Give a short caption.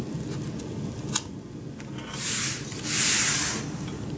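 Utility knife cutting through cardboard along a curve.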